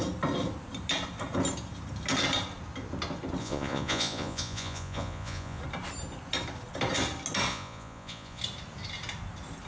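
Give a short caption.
Steel bolts, nuts and brackets clicking and clinking irregularly as bolts are pushed through a snow plow frame's mounting brackets and nuts are threaded on by hand.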